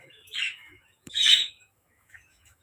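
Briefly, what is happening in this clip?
A bird calling.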